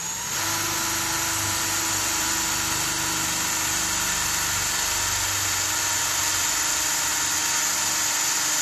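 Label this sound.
cordless drill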